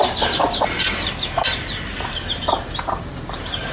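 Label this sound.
chicken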